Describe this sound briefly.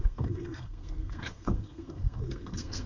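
Fancy domestic pigeons cooing in a loft, low warbling coos throughout.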